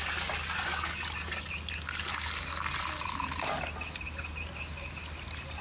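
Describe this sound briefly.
Coconut milk trickling and dripping into a plastic strainer as a handful of wet grated coconut is squeezed by hand.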